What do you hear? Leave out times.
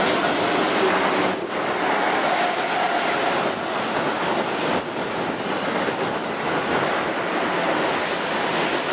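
A Keihan 8000 series electric train running past close by: a loud, steady noise of wheels rolling on the rails.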